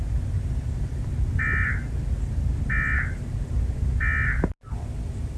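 Three faint Emergency Alert System end-of-message data bursts from a TV speaker: short buzzy squawks about a second apart, signalling that the monthly test alert is over. The sound drops out completely for an instant just after the third burst.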